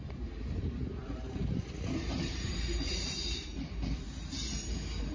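DSB IC3 (MF) diesel multiple unit passing close by: a steady low rumble of wheels on rail, with a high hiss that comes in about two seconds in.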